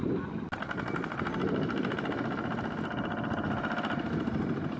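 Single-cylinder diesel engine of a two-wheel walking tractor running steadily with a fast, even chug. There is a brief break less than a second in.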